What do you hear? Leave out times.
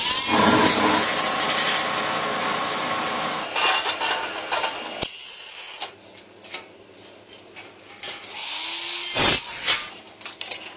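Workshop tools cutting and rubbing at wood or similar material. Runs of rapid, even strokes alternate with stretches of steady noise, and the work pauses now and then.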